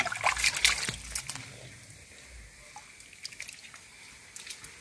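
Wet mud squelching and muddy water sloshing as a leg works through shallow mud, loudest in the first second and a half, then only faint wet ticks.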